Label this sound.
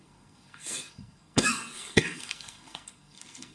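cough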